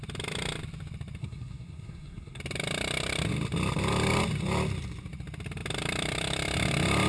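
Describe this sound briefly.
ATV engines revving hard and unevenly while the quads work through deep mud, the revs rising and falling in repeated pulls and growing louder late on.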